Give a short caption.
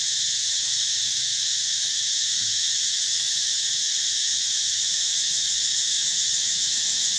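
Loud, steady chorus of insects, an unbroken high-pitched buzzing drone.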